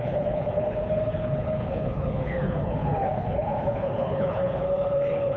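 Electric motors of children's battery-powered ride-on cars giving a steady, slightly wavering whine, with other whines sliding up and down in pitch as cars speed up and slow down, over a low rumble.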